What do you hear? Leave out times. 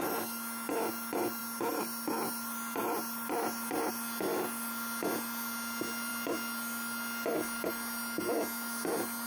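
Tiny handheld vacuum cleaner running with a steady motor hum while pencil shavings click and rattle as they are sucked into its clear plastic nozzle.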